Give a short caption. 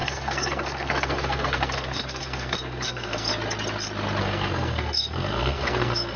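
Small crawler bulldozer's diesel engine running steadily under working load, with scattered clanks and rattles.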